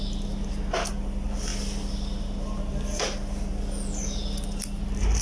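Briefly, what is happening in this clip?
Handling of a swollen phone battery and its flex connector with metal tweezers: a few separate small clicks and ticks.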